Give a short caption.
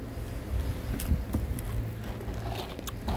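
Steady low hum of street traffic, with a few faint clicks.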